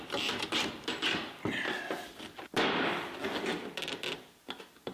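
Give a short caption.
Cordless drill driving screws into a ribbed steel roofing sheet.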